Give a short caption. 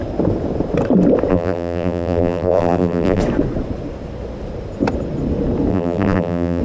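Irregular knocks and bumps against a kayak's hull over a low wash of water sloshing and gurgling.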